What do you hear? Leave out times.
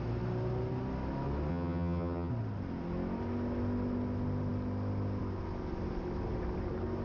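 Motor of a shallow-running tunnel hull boat running underway at a steady pitch.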